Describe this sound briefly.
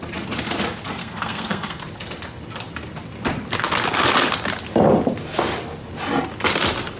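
Kitchen handling sounds: a couple of light knocks.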